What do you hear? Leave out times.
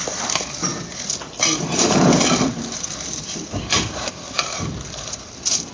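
Steel spoon stirring puffed rice and chopped fruit in a stainless-steel bowl: a dry rustle of the puffed rice, broken by irregular sharp clinks of the spoon against the bowl.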